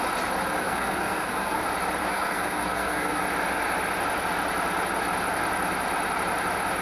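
Heavy fire-brigade mobile crane truck's diesel engine running steadily as the truck rolls slowly forward.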